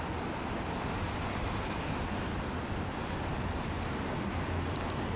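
Steady road traffic noise, an even rush without distinct events.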